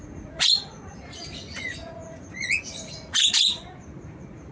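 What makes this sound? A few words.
myna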